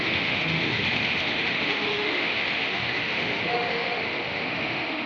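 Steady rushing noise of OO-gauge model trains running on the layout's track, the wheels rolling over the rails with the motors whirring.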